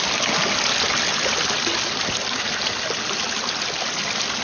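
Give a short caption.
Steady trickle of running water, like meltwater runoff.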